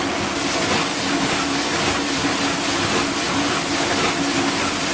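Vintage KitchenAid Superba KDS-15 dishwasher running a wash cycle: a steady motor and pump hum under the constant rush and splash of water spraying over the racks and dishes and against a clear plastic shower curtain that stands in for the door.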